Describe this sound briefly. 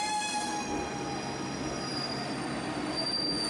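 JR 211 series 5000 electric commuter train running in along a station platform and braking to a stop: a steady rumble of wheels on rail under several high, shifting squeals.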